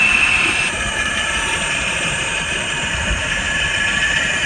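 Diesel prime mover sound from an N scale locomotive's DCC sound decoder, idling steadily through the model's small speaker. It sounds like maybe an ALCO RS3. A high steady whine cuts off about a second in.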